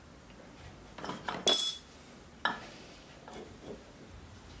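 Metal parts of a Mazda 13B rotary engine clinking and knocking against each other as the engine is pulled apart by hand. A few light knocks lead into a ringing metallic clank just under two seconds in, then a sharp knock about a second later and some softer taps.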